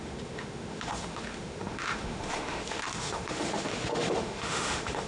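Soft scattered rustles and clicks, with a brief soft vocal sound about three and a half seconds in, over a faint steady hum.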